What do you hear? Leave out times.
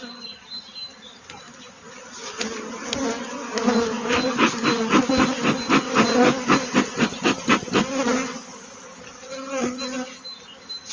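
Honeybees buzzing around an open hive.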